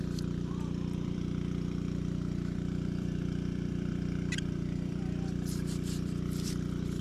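An engine idling steadily with a constant low hum. Near the end, crackling and scraping as debris is picked off a fishing magnet by hand.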